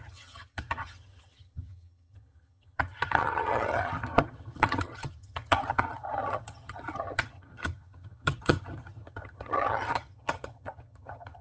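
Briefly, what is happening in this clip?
Hands fitting a chin strap onto a hard plastic football helmet: irregular clicks, taps and knocks of the straps and buckles against the shell, with rustling of the straps in between.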